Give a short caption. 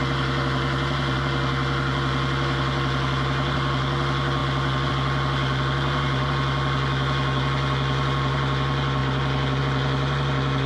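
Ferrari FF's 6.3-litre V12 with a Kline full exhaust cold-starting: a short spell of cranking.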